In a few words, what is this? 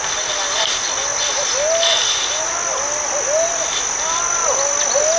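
insect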